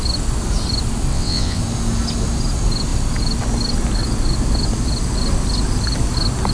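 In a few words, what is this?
insect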